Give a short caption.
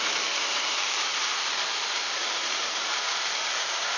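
Electric angle grinder running.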